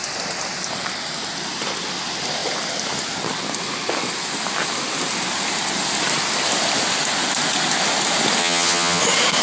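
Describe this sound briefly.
Water from a spray-bar rig spraying onto glass French doors, a steady hiss with a patter of drops like rain.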